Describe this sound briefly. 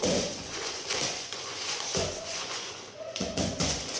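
Stiff black chart paper rustling as it is unrolled and handled, with a few knocks from things being moved on the table.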